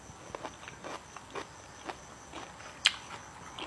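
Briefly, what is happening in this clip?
Close-miked mouth sounds of someone chewing a mouthful of food.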